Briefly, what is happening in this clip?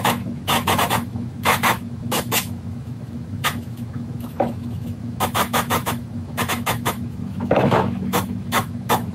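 Airbrush spraying paint onto a lure blank in many short, irregular hissing bursts as the trigger is pressed and released, over a low steady hum.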